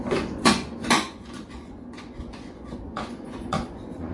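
Metal chopsticks and a spoon clinking against bowls and a plastic container while eating: three sharp clicks in the first second or so, then a few fainter taps.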